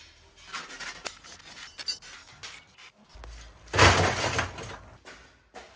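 Handling noises: a few clicks and knocks, then a loud clattering crash about three and a half seconds in that lasts under a second, and a shorter one near the end.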